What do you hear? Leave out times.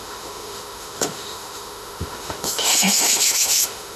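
Hands rubbing back and forth over a fabric placemat in several bursts of quick strokes, pressing glued-on metal word cut-outs down onto it.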